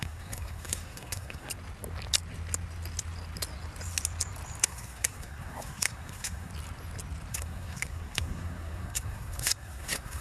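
Close-miked chewing and mouth smacking of a man eating sticky rice and Thai sausage: many sharp, irregular wet clicks over a steady low hum.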